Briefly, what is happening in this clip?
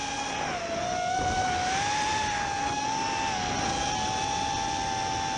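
Racing quadcopter's brushless motors and propellers whining, recorded on its onboard camera.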